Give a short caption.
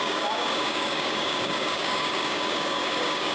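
Ambulance engine idling: a steady, unbroken drone with a constant high tone running through it.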